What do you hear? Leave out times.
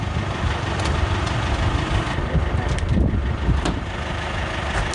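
Pickup truck engine idling steadily, with a few light knocks over it.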